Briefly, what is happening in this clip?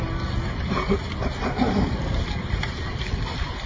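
Cattle lowing.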